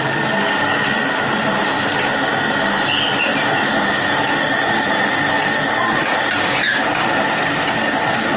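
Tea rolling machine running: a steady mechanical rumble with a faint steady high whine, as the table turns the leaves under the pressure cylinder. Three or four sharp clatters come between five and a half and seven seconds in.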